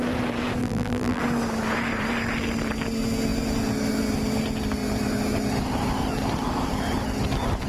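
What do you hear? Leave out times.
TBS Discovery Pro quadcopter's electric motors and propellers humming steadily, heard from the camera on board, with a pitch that drifts slightly up and down with the throttle. Wind rushes over the microphone as the craft flies fast and low.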